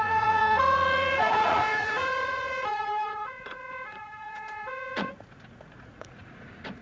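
Two-tone emergency-vehicle siren, switching between a high and a low note about twice a second. It is loud at first, fades, and cuts off abruptly with a knock a little over four and a half seconds in, followed by a few faint clicks.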